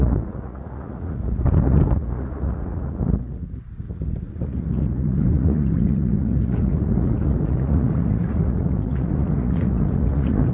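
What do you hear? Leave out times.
Strong wind buffeting the microphone.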